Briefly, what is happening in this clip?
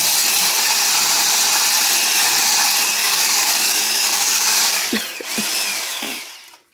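Handheld immersion blender with a whisk attachment, whisking liquid batter in a tall plastic beaker: the motor runs steadily.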